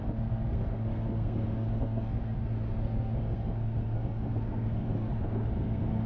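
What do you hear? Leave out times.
A small boat's motor running at a steady speed, humming evenly.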